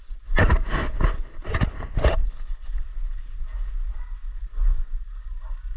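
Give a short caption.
Footsteps crunching through dry fallen leaves and thin snow on a forest floor.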